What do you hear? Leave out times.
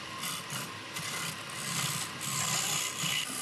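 Wood being scraped by hand in rapid repeated strokes, rasp- or sandpaper-like, with a faint steady hum underneath.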